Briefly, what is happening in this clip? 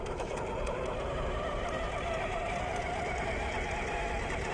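WPL D12 RC truck's brushed electric motor and gearbox whirring steadily as it drives, the pitch drifting slightly up and down.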